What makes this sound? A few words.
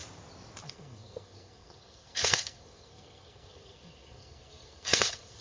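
airsoft gun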